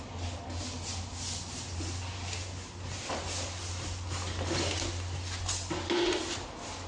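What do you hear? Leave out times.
Scattered knocks and bumps on bare pine floorboards as a person in knee pads moves about on the floor, with a rag rubbing over the boards in between.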